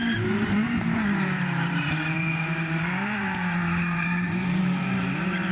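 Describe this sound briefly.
BMW E36 318is four-cylinder engine revving hard as the car drifts, the revs rising and falling over and over, with tyre squeal at times.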